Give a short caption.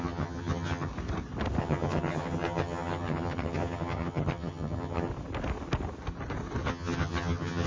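Speedboat running fast over open sea: wind buffeting the microphone and hull spray splashing.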